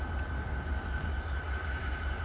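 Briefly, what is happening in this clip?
EMD GP35 diesel-electric locomotive, with its turbocharged 16-cylinder engine, running as it leads a freight train at low speed: a low engine drone with a steady high-pitched whine over it.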